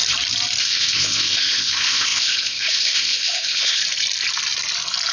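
Running water pouring in a steady stream onto freshly cut potato sticks in a plastic basket as a hand rubs them: rinsing raw french fries. A steady splashing hiss that cuts off suddenly at the end.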